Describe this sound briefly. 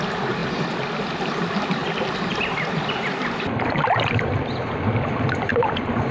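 Shallow creek water running over stones.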